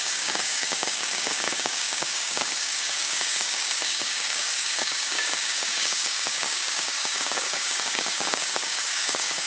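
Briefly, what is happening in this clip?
Beef burger patty and sliced onions sizzling steadily on a hot cast-iron grill pan over a wood fire, with many small crackles of spitting fat.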